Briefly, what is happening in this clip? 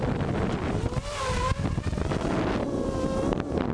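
Six Tiger MN1806 2300kv brushless motors spinning GemFan 5x3 two-blade props on a mini hexacopter, picked up by its onboard GoPro: a buzzing whine that wavers in pitch with throttle over heavy wind rush on the microphone.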